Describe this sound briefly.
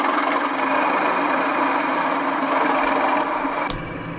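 Recorded Class 37 diesel engine sound (English Electric V12), playing from a DCC sound decoder through small model-railway speakers.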